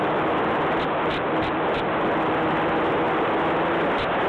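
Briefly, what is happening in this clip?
Radio-controlled model airplane engine running steadily in flight, heard loud and close from a camera mounted on the plane, mixed with wind rush.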